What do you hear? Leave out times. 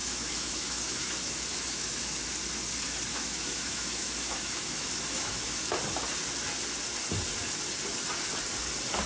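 Steady faint hiss of a pot of gungo peas in coconut milk heating on an electric stove. A few short sharp clicks come in.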